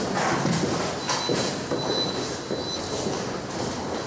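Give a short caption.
Indistinct voices of people talking at a distance in a large room, in scattered fragments.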